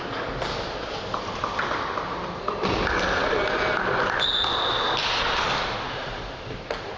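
Table tennis balls ticking now and then against tables and bats in a large hall, over a steady background of room noise and murmur. A brief high squeak sounds a little after four seconds in.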